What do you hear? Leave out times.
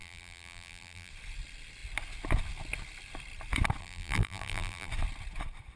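Mountain bike rolling fast down a rough dirt trail, heard from a chest-mounted camera: a steady rumble of tyres and air noise on the microphone. Sharp knocks and rattles come from the bike over bumps, several of them.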